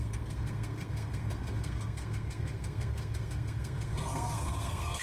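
Y1 railcar's rebuilt Volvo engine running with a steady low rumble, heard inside the driver's cab as the railcar rolls slowly, with a fast even ticking over it. Near the end, a brief higher squeal and then a sharp click.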